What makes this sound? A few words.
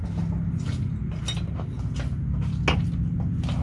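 hammer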